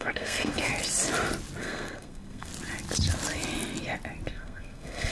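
Nitrile-gloved fingers squeezing and rubbing a silicone pimple-popping practice pad: a soft, irregular hissy rustle, with one sharp click about three seconds in.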